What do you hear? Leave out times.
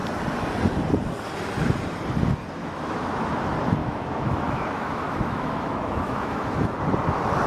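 Wind buffeting the microphone over the hiss of road traffic.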